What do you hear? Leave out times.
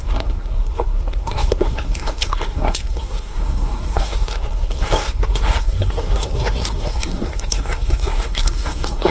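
Close-up eating sounds: crisp crunches and bites of a flaky fried flatbread, wet chewing, and several drawn-out slurps of glass noodles.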